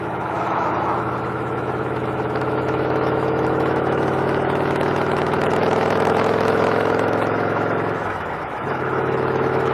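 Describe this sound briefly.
Victory Cross Roads motorcycle's V-twin engine running under way at road speed, with a steady rush of wind and road noise.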